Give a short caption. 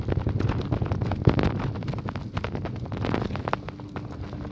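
Wind buffeting the handheld camera's microphone, with rustling and knocking handling noise as the camera is carried along on foot.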